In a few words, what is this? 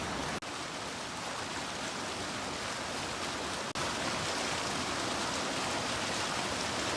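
stream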